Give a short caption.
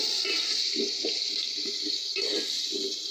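Chopped onions sizzling in hot oil in an aluminium pot, stirred with a long metal spoon that scrapes the pot in short, irregular strokes, with a few sharper metal clinks.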